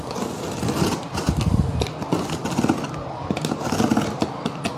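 A utility knife slitting the packing tape along a cardboard box's seam, and the tape being worked loose from the cardboard: continuous scraping and crackling with many small clicks.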